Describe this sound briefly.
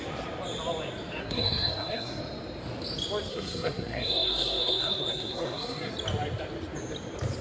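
A basketball game in a large echoing gym: a ball bouncing on the hardwood court amid players' voices, with several short high squeaks scattered through.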